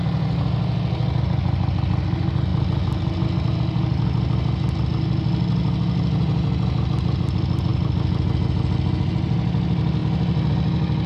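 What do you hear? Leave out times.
Harley-Davidson XR1000 race engine, an air-cooled V-twin, running steadily with an even beat.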